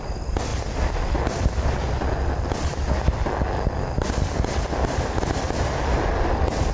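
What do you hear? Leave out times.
Startrade Beatbox 2 16 mm firework battery firing rapidly.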